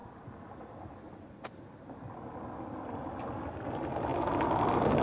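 A road vehicle approaching along the street, its tyre and engine noise growing steadily louder, loudest near the end.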